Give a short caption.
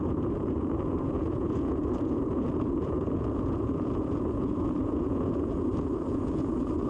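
Steady rush of wind over a bicycle-mounted camera's microphone, mixed with tyre noise, while the bike descends at speed in a road-race bunch.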